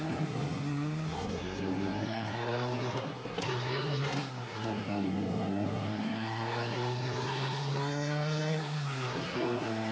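Mazda RX-7's rotary engine running hard on a chassis dyno: its pitch climbs steadily, drops sharply twice near the middle with gear changes, then climbs for several seconds more before falling back near the end.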